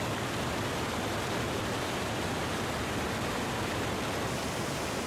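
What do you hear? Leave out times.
Steady rush of water pouring over a small waterfall and running through a shallow rocky river.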